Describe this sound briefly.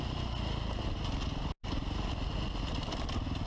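Off-road dirt bike engine running steadily under way on a dirt trail, heard close up from a camera mounted on the bike.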